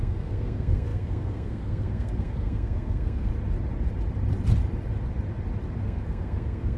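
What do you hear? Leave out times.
Steady low rumble of a car driving, engine and road noise heard from inside the cabin.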